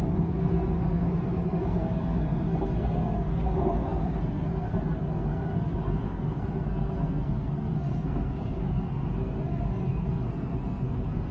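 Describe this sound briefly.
Siemens Inspiro metro train running at speed, around 90 km/h, heard from inside the car: a steady wheel-on-rail rumble with a low traction-motor hum.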